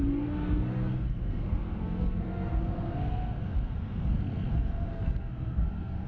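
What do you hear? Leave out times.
BMW E60 M5's 5.0-litre V10, fitted with Dinan throttle bodies, airbox and stage 2 ECU, heard from inside the cabin under hard acceleration through the gears of its manual gearbox.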